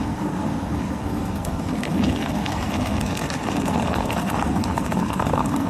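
Water poured from a small kettle into a cup, a steady splashing pour that gets a little fuller after a couple of seconds. A small wood fire crackles with scattered snaps alongside it.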